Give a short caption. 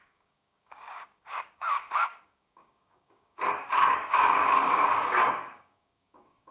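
A metalworking tool working the bonnet panel.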